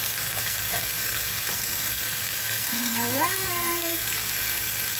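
Shrimp fry with onions and tomatoes sizzling in a non-stick frying pan, a steady hiss.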